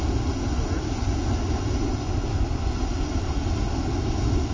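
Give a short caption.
Lone Star Geyser erupting: a steady rushing of water and steam jetting from its cone, with wind buffeting the microphone.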